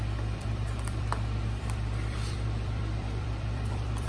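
A steady low mechanical hum, with a few faint clicks and rustles from handling a plastic ring binder and its metal rings.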